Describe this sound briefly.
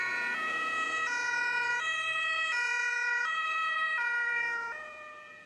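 German two-tone emergency-vehicle sirens (Martinshorn) on approaching rescue vehicles, sounding loudly as high and low notes alternating in a steady rhythm, with more than one horn sounding out of step.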